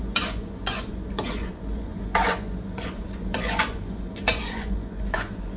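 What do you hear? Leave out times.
Metal spoon clinking and scraping against a metal wok while stirring a thick tomato-and-meat sauce.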